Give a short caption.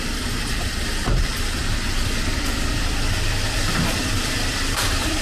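Rainy city street: a motor vehicle running close by over a steady hiss of rain.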